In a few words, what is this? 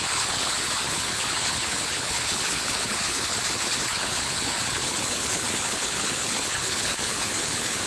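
rain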